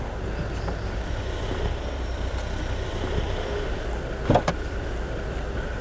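Street ambience with a steady low rumble of car engine and traffic. Two sharp clicks close together near the end, a car door's handle and latch opening.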